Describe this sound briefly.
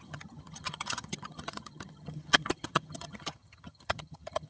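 Irregular clicks, taps and knocks of hands and tools working on plastic dashboard panels and wiring, over a steady low hum.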